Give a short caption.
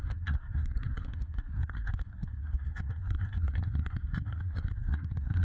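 Mountain bike ridden over a rough grass track: a steady rumble of wind and tyre noise on the action camera's microphone, with frequent small rattles and knocks as the bike jolts over the bumps.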